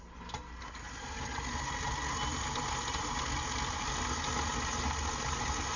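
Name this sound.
stand mixer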